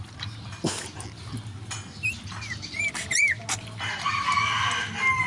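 High-pitched animal calls: four short squeaks that rise and fall in quick succession around the middle, followed by a longer, rougher call of about a second and a half, with a sharp click about a second in.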